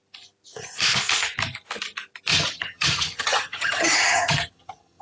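Typing on a computer keyboard: a run of irregular key clicks lasting a few seconds, starting about half a second in and stopping shortly before the end.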